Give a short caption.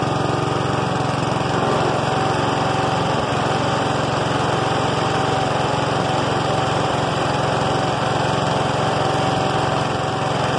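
The flathead engine of an Ariens RM830E rear-engine riding mower, running steadily at an even speed just after a cold start.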